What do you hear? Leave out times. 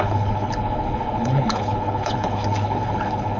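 Wet chewing and sucking of stewed chicken feet eaten by hand, with a few sharp clicks of a fork against a glass bowl, over a steady background hum.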